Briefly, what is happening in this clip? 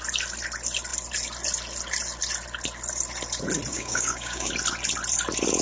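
Aquarium water trickling and bubbling, with a dense patter of drip-like ticks.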